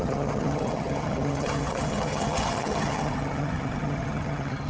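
Land Rover Defender 110 P400 driving slowly over wet, muddy grass: a low, steady engine and tyre rumble that grows louder for a moment between about one and a half and three seconds in, then fades.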